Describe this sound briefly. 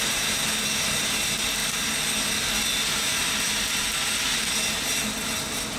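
Freshly roasted coffee beans pouring out of a Probat drum roaster's opened bean door into the cooling tray, a steady rushing rattle over the running roaster and its fans.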